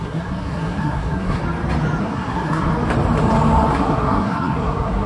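Road traffic passing close by: car engines and tyres rumble, swelling to a peak about three and a half seconds in and then easing slightly.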